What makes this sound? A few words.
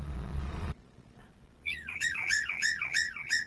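car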